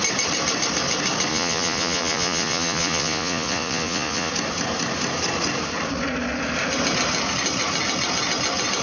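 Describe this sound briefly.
Diesel engines of hydraulic crawler excavators running steadily, with a fast, even pulsing rattle throughout.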